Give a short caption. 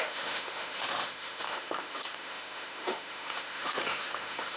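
A parrot splashing in a small tub of bath water: quick, light patters and flicks of water in short, irregular spells.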